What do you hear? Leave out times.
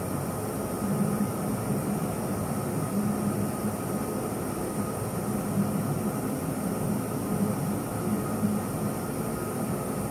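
Laser cutter with a rotary attachment cutting a cylindrical tube: steady machine noise.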